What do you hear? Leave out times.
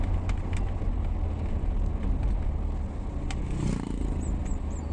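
Steady engine drone and road noise inside a moving car's cabin.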